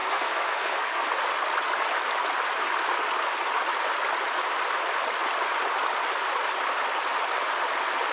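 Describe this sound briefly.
Small forest stream splashing and cascading over rocks, a steady rush of running water.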